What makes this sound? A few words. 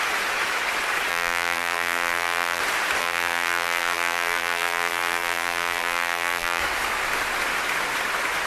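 audience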